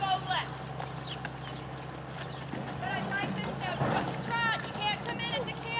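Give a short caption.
A horse trotting on the soft dirt of a riding arena, its hoofbeats coming as a run of light clip-clops, over a steady low hum.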